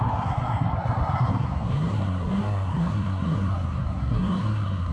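Triumph Bonneville T100's 900 cc parallel-twin engine running, steady at first, then its revs rising and falling several times from about one and a half seconds in, with wind noise over it.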